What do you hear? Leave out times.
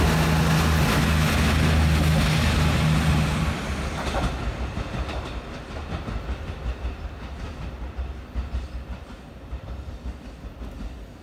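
KiHa 75 series diesel multiple unit pulling out of the station and running past, its diesel engines giving a steady low drone over loud wheel and rail noise. The sound builds.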